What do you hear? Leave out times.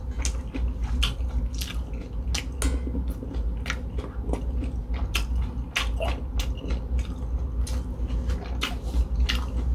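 A man chewing and eating dumplings close to the microphone: soft wet mouth clicks scattered throughout.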